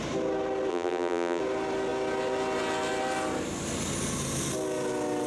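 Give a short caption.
CSX freight locomotive sounding its horn in long blasts as it approaches.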